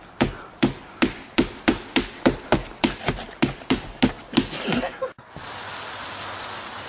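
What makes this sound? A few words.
slap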